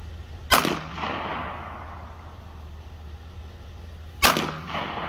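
Two gunshots fired at close range, about four seconds apart, each followed by a short echo, over a steady low hum.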